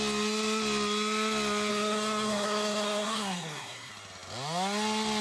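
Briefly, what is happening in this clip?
A flexible-shaft rotary tool whines at high speed as it carves into wood, its pitch wavering under load.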